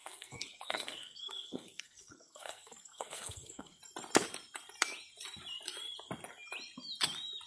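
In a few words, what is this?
footsteps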